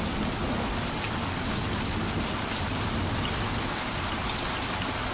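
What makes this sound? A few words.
rain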